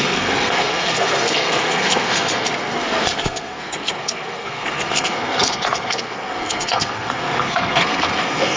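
City street noise heard from a moving bicycle: a steady hiss of traffic, with scattered sharp clicks and rattles, the loudest about five and a half seconds in.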